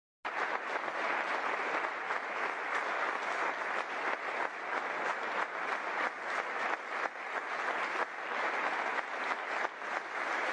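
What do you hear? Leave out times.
Sustained applause from a large audience.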